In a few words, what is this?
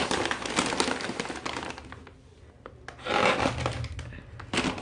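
plastic bag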